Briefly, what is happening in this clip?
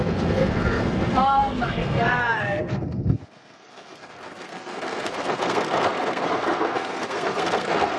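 Automatic drive-through car wash heard from inside the car: a loud, steady rush of water spray and washing on the body and windshield.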